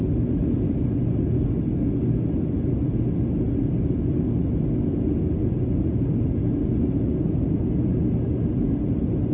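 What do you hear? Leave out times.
Steady low roar inside a jet airliner's cabin in flight: engine and airflow noise heard from a window seat over the wing, unchanging throughout.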